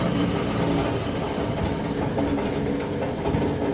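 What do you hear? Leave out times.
A metal lathe running while turning a cast V-belt pulley: a steady mechanical din with a constant low drone and no pauses.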